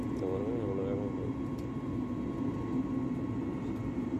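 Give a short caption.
Steady drone inside an airliner cabin in flight: engine and airflow noise heard at a window seat.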